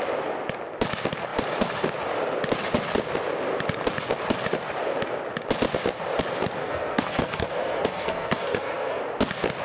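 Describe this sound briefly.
Weco Power Tec PRO 300.1 fireworks compound cake firing without pause: a rapid, dense stream of shots and small aerial bursts.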